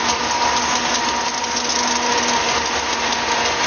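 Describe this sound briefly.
Freight train led by GE diesel locomotives approaching and passing.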